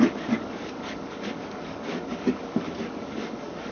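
Hands scrunching and pushing T-shirt fabric against a tabletop: soft, irregular rustles and rubs, a cluster at the start and another about two seconds in.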